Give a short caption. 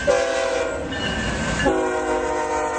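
A Metrolink bilevel commuter train rumbling past over a grade crossing.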